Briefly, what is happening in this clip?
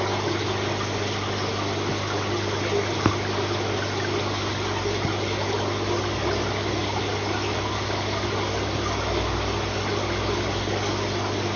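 Aquarium water trickling steadily, with a constant low hum underneath.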